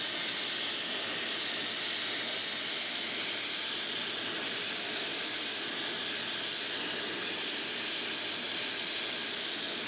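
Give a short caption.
Jet turbine running steadily on the flight line, an even, unchanging noise with no spool-up or change in pitch.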